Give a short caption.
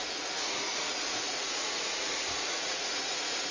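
Electric fogger running steadily, a loud, even blowing hiss as it sprays a disinfectant mist.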